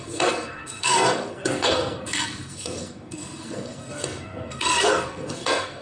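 Metal spoon stirring sesame seeds as they dry-roast in a metal kadhai: repeated scrapes of metal on metal through the seeds, roughly two strokes a second.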